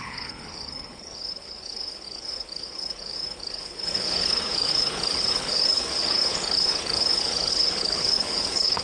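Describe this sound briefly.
Crickets chirping steadily in a fast pulsing trill.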